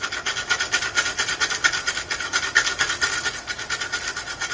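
Stiff brush scrubbing a computer logic board in quick, even back-and-forth strokes. It is working a cleaning solvent into corroded pads and flux residue.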